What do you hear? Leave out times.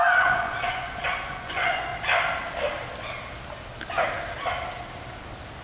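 Young beagle hounds baying as they run a rabbit's track, their calls coming in quick strings.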